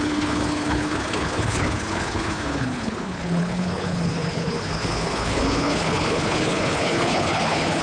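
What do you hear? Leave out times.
A heavy waste-collection vehicle's engine runs steadily, its pitch shifting as it works.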